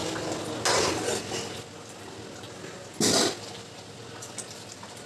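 Steel ladle clinking against a steel cooking pot a couple of times, then one louder clank of metal on metal about three seconds in.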